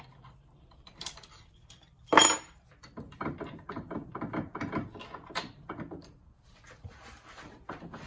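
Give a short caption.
Metal tools and parts of a mountain-bike rear shock handled on a workbench as its damper shaft is clamped and worked on.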